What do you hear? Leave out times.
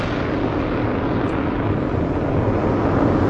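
Launch of an S-400 surface-to-air missile.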